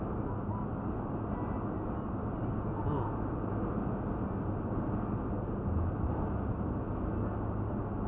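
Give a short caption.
Steady cabin noise of a Toyota Tacoma pickup at highway speed, heard through a dashcam: a constant low engine hum under tyre and road noise.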